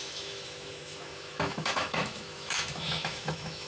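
Screwdriver clicking and tapping against a screw and the plastic door ring of a front-loading washer as it is set into the screw: a cluster of five or so sharp clicks about halfway through, then a few lighter ticks.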